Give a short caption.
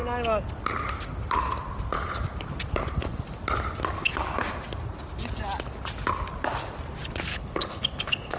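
Pickleball rally.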